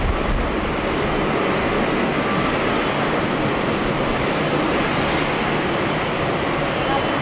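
Boeing 777-300ER's GE90 jet engines running as the airliner taxis, a loud, steady noise with no breaks.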